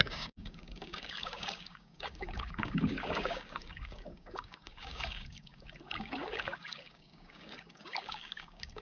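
Kayak paddle strokes in calm river water, a soft swish and drip about every one and a half to two seconds. A brief knock just at the start.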